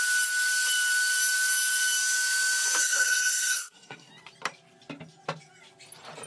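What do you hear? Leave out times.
Table-mounted router running with a high-pitched whine while routing hardwood, its pitch dipping slightly as the bit takes the cut.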